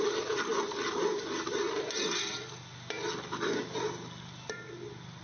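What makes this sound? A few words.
frying eggs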